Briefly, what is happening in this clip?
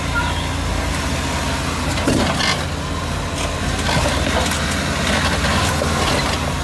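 Lifted Jeep Wrangler Rubicon's engine running steadily at low revs as it crawls over rock and roots, with a few sharp knocks.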